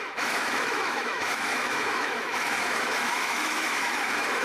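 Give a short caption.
Electric food processor running, its blade chopping mango chunks and habanero peppers down into a puree.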